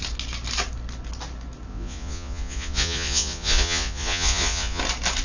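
Foil wrapper of a Topps Pristine trading-card pack crinkling and tearing as it is opened by hand: sparse crackles at first, then denser crinkling in the second half.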